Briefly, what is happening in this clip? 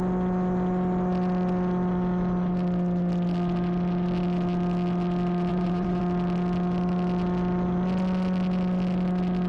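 Motor and propeller of a radio-controlled FPV plane, heard through its onboard camera.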